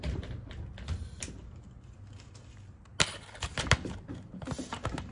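Irregular plastic clicks and knocks as a smoke-detector test pole's dispenser cup is pushed up over a ceiling smoke detector, with two sharp, louder clicks near the middle.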